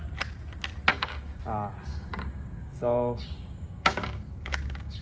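Sharp plastic clicks and clacks of a homemade paper rifle's action being worked by hand to clear a failure to eject, with a cartridge dropping out onto a wooden table.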